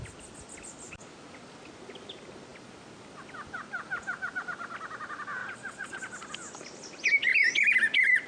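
Rufous-browed peppershrike singing: a rapid trill of repeated notes for about three seconds, then a loud, brief whistled phrase with gliding notes about seven seconds in.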